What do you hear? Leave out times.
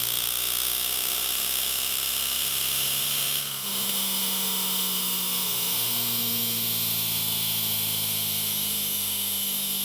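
Suzuki Burgman 400 scooter's single-cylinder engine on a chassis dyno, revving in long runs with its pitch climbing slowly, over a steady high hiss.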